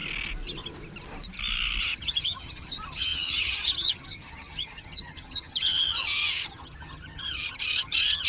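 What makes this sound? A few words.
birds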